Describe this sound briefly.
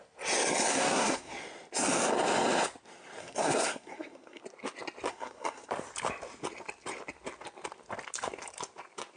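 Close-up eating of cup ramen noodles.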